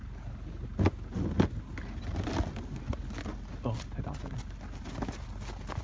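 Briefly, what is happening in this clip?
Scattered soft knocks and rustles as an Icelandic horse's muzzle and forelock brush against the phone, over a steady low rumble of wind on the microphone.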